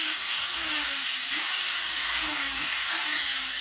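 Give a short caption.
Brushless motors of an FPV quadcopter spinning with no propellers fitted, a whine whose pitch slides up and down several times as the throttle changes.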